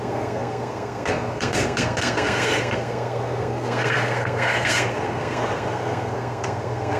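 A metal spatula and folded tortillas handled on a black griddle pan. A quick run of light clicks and knocks comes about a second in, then a rougher scraping for about a second as the spatula pushes the quesadillas into place.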